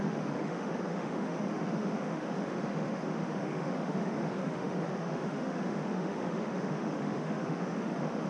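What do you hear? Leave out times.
Steady rushing of a small, fast-flowing trout stream over rocks.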